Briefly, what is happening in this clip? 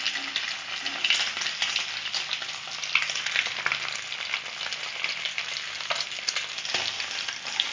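Beaten egg and stuffed boiled eggs sizzling and crackling in plenty of hot oil in a frying pan, with a wooden spatula pushing and turning them.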